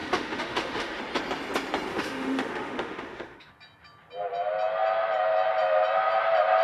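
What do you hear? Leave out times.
Passing wooden carriages, their wheels clicking steadily over the rail joints. After a break.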